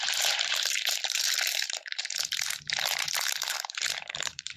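Dense, crisp crinkling and rustling as hands work through small polystyrene foam beads and handle plastic-wrapped chocolate packets.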